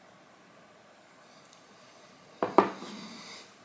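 A whisky tasting glass set down on a hard surface after a sip: two quick knocks, the second louder, followed by a brief glassy ring that dies away.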